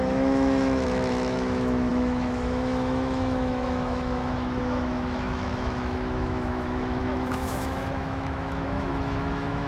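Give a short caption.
Motor and propeller of a self-built radio-controlled model airplane in flight.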